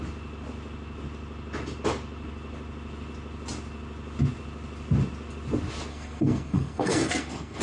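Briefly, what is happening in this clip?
Tools being handled on a desk.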